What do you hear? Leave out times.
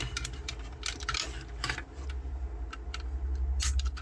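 Plastic parts of a Tobot transforming toy robot clicking and clacking as it is transformed by hand. The irregular snaps come from joints and panels being folded and locked into place.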